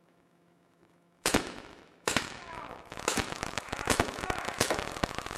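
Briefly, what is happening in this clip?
Film-set firing effects during a gun-battle take.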